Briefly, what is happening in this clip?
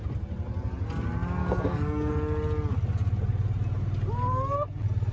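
Cattle mooing over the steady low hum of a utility vehicle's idling engine.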